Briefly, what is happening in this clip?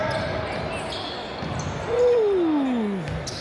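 Basketball being dribbled and bounced on a hardwood gym floor during play, with players and spectators calling out, all echoing around a large gymnasium.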